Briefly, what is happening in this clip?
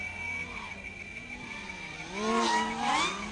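Racing quadcopters' brushless motors whining, their pitch gliding up and down with the throttle as they fly past.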